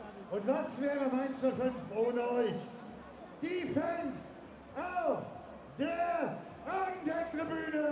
mainz: stadion am bruchweg - the city, the country & me: football stadium of fsv mainz 05, south stands
before the football match mainz 05 - hamburger sv, footbal fans of mainz 05, stadium commentator introducing the teams of hamburger sv and mainz 05
the city, the country & me: october 16, 2010